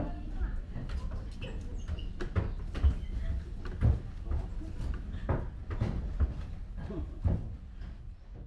garden, Chishakuin temple, Kyoto - rain, drops, crow, steps, murmur of people
gardens sonority
veranda, wooden floor, steps
Kyoto Prefecture, Japan, 1 November 2014